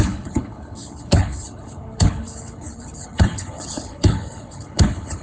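A basketball being dribbled on a concrete patio: six bounces, roughly a second apart.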